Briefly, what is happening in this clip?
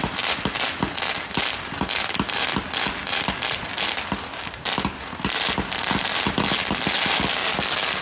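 1.4G consumer firework going off at ground level.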